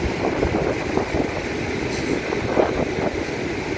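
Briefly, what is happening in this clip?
Water rushing over the open spillway gates of a concrete dam and crashing into the churning pool at its foot: a loud, steady roar of falling water.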